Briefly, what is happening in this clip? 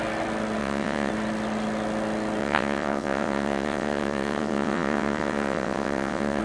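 A steady mechanical hum made of several held tones, like a motor running without change.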